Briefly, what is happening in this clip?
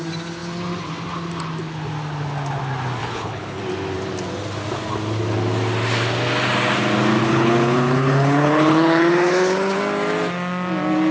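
Ferrari F40 GT's 2.9-litre twin-turbocharged V8 engine under hard acceleration on a race track, its pitch climbing and dropping back at each gear change, over and over.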